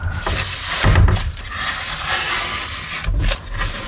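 Blue painter's masking tape being peeled off a wooden panel, a rustling, tearing hiss, with one thump on the wood about a second in.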